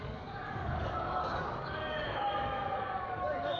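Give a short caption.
Voices of players talking across a gymnasium, with a ball thudding on the wooden floor.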